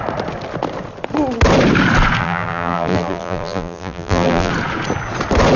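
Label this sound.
gunshot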